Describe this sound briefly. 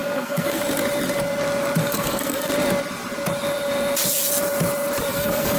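Mortising machine cutting into a red hardwood board: its motor runs with a steady hum while the bit chews through the wood with an irregular rough grinding and a few sharp knocks.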